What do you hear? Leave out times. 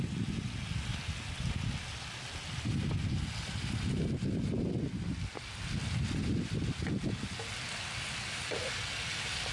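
Beef and vegetables sizzling in a frying pan on a portable gas stove, stirred with a spatula that scrapes and clicks against the pan.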